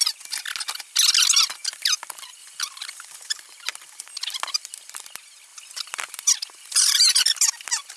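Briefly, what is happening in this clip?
Poker chips and playing cards being handled on a felt table close to the microphone: thin, high clicking and rattling that comes in several short spells.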